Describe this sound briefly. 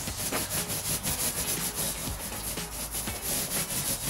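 Paintbrush strokes applying white paint to a stable wall, a steady run of quick scratchy rubbing strokes.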